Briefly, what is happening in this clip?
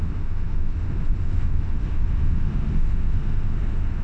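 Scania OmniLink CK270UB city bus heard from inside while under way: a steady low rumble of engine and road noise.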